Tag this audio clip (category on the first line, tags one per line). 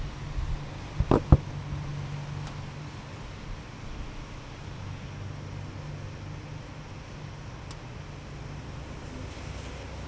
Soundscapes > Urban
noise
city
traffic
ambience
hum
wet